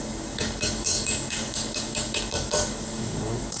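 A run of light metallic clicks, about five a second, as a ball bearing is worked by hand into the angle grinder's metal gear housing, followed near the end by a louder clatter of metal on metal.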